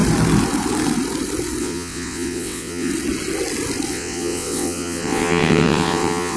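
Honda GX35 four-stroke string trimmer running as it cuts grass, under a steady hiss of passing road traffic. The sound swells briefly about five and a half seconds in.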